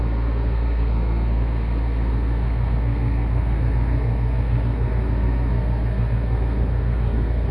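Steady low rumble with no breaks or changes.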